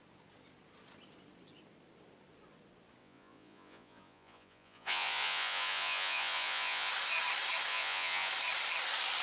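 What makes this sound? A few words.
angle grinder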